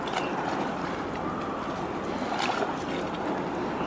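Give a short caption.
Steady outdoor harbour noise, an even wash of wind and water.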